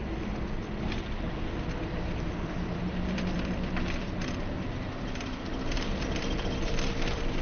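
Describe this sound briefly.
Express coach cruising on the expressway, heard from inside the cabin: steady engine and road noise whose engine note drifts slowly up and down, with a busy patter of small rattles and jingles from loose fittings in the cabin.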